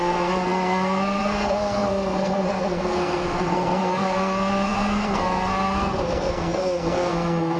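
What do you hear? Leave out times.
Vortex RVXX 125cc two-stroke engine of a KZ2 shifter kart at racing speed.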